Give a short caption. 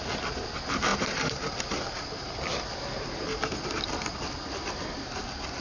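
Steady high-pitched chorus of night insects.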